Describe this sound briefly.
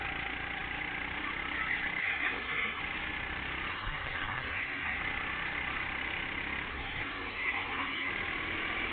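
Go-kart engine running at speed, heard from an onboard camera on the kart, a continuous engine drone mixed with low rumble as the kart laps the track.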